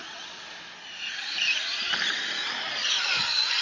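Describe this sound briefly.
Traxxas Summit RC truck's Turnigy 2400KV brushless motor and drivetrain whining high, the pitch rising and falling as the throttle is worked, with a few sharp knocks from the truck hitting the ground.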